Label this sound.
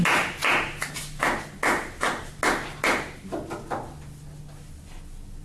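clapping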